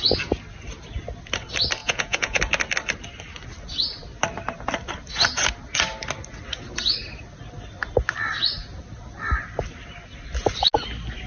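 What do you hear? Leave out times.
Sharp metal and polymer clicks from a Glock 43 pistol being handled and its single-stack 9 mm magazine being loaded, rounds pressed in one at a time and snapping into place.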